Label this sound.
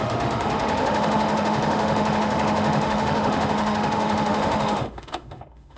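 sewing machine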